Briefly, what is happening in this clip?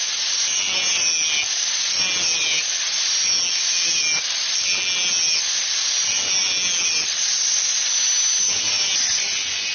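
Electric angle grinder with a flap disc grinding a steel knife blade: a steady high whine with a rasping grind that wavers as the disc is worked along the steel.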